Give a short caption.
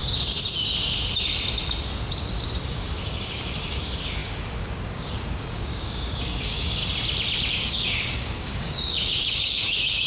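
Several songbirds singing at once, with many overlapping chirping and warbling phrases that swell and fade, over a faint low rumble.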